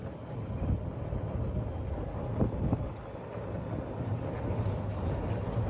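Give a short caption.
Open golf cart riding along a paved path.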